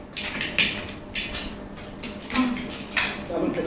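Snail shells clinking against ceramic plates and a steel bowl as they are picked up and dropped, mixed with short, irregular sucking slurps as cooked freshwater snails are sucked out of their shells.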